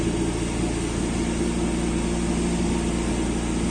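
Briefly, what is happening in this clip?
Turbocharged Toyota 4E-FTE four-cylinder engine running steadily.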